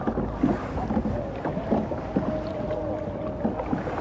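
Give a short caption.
Kayak paddles dipping into calm water, with occasional sharper splashes as a tandem kayak is paddled along.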